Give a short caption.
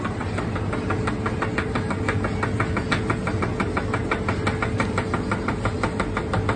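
Steady hum of convenience-store drink machines, with a rapid, even ticking throughout.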